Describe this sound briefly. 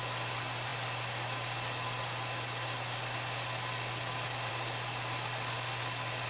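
CNC milling machine spindle running with a steady hum and a faint whine.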